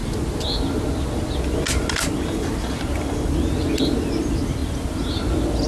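Two sharp clicks about a third of a second apart, with a fainter click about two seconds later, from the moderated CZ 452 .22 rimfire rifle. Faint bird chirps sound over a steady low outdoor background.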